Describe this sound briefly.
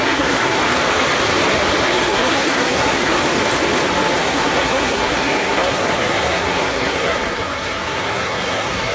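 O gauge model trains running on the layout's track: a steady clatter of wheels over rail joints with the hum of their electric motors.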